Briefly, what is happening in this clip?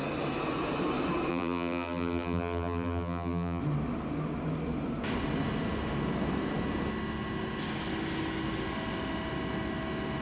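Alstom Citadis low-floor electric trams running by. The first one approaches and passes.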